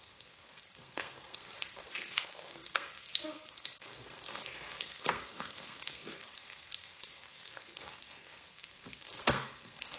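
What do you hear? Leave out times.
Pop Rocks candy popping inside a large mass of clear glue slime as it is stretched and squished by hand: a dense, irregular crackle of tiny pops like sizzling.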